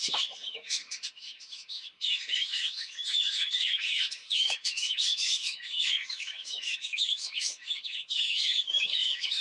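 A flock of budgerigars chirping and chattering continuously, many rapid overlapping high chirps.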